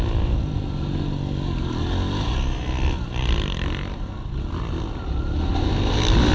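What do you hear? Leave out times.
Yamaha dirt bike engine being ridden hard, revving up and dropping back again and again as the rider accelerates and shifts over the track. Heavy wind rumble on the microphone runs underneath, and there are a few sharp clatters as the bike hits bumps.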